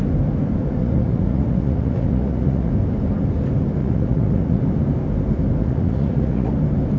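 Steady low rumble at an even level, with a few faint ticks.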